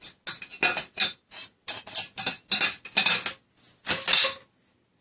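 Remington 11-87 shotgun parts clicking and clacking as the metal barrel is fitted back onto the gun: a quick run of sharp metal clicks, with one louder clack about three and a half seconds in.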